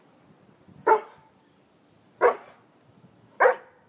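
Large dog barking three times, about a second apart, sharp single barks at a squirrel.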